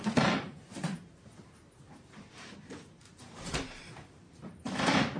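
Handling sounds as a cardboard box is opened and things are moved about on a counter: a few short rustling bursts, a sharp knock about three and a half seconds in, and another, stronger rustle near the end.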